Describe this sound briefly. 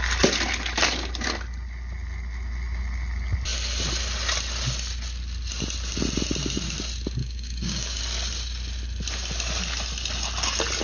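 Plastic Thomas & Friends toy trains and toy pieces clattering and rattling in irregular bursts of knocks and clicks.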